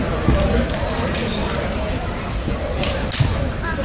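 Low background chatter of voices in a school gymnasium during a break in play, with a soft thump about half a second in and a sharp knock near the end.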